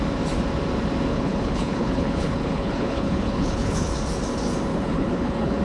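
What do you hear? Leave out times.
A hobby spray booth's exhaust fan running with a steady whooshing hum and a constant tone.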